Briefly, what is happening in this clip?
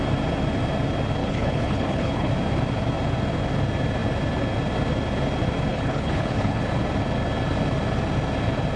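Helicopter engine and rotor noise heard from inside the cabin, a steady drone throughout.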